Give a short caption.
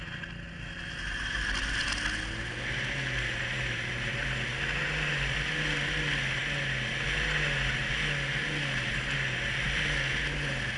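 1996 Yamaha Phazer snowmobile's two-stroke twin engine running at speed, over a steady rush of noise from the sled moving across the ice.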